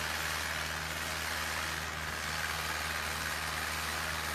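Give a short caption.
Diesel tractor engine running steadily under heavy load as it drags a disc harrow through the soil.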